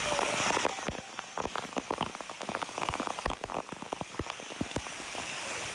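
A heavy shower of water pours from a cave ceiling into a pool, with drops splattering on the water close by. It starts as a dense hiss, and after about a second it breaks into a patter of separate heavy drops. It cuts off abruptly at the end.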